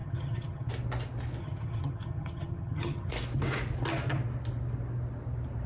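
Tarot cards being handled: a fanned deck leafed through with soft, scattered card clicks and slides, and a few louder card taps a little over halfway through as a card is pulled and laid on the wooden table. A low, steady hum runs underneath.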